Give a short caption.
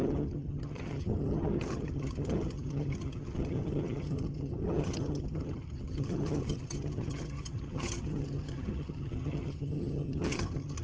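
Mountain bike riding fast down a dirt trail: wind buffeting the camera microphone over a steady crunch of tyres on dirt and gravel, with frequent sharp knocks and rattles from the bike over bumps.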